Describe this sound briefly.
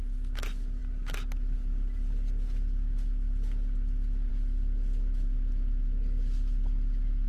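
DSLR camera shutters firing.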